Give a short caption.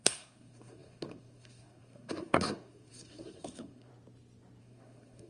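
Handling noise from a small plastic power bank and a phone on a stone countertop: a series of sharp clicks and knocks.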